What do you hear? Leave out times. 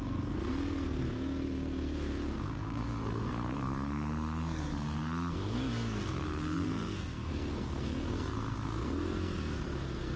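Dirt bike engine being ridden hard, its revs rising and falling again and again as the throttle is worked and gears change.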